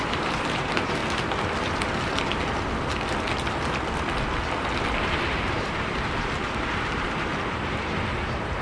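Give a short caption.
Steady rain: an even hiss with scattered drop ticks.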